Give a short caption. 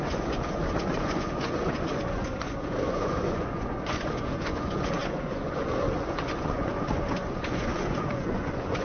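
Electric enduro motorcycle with an MG160A 12 kW motor on the move, ridden gently at part throttle: the motor's whine rises and falls with speed over a steady rush of noise.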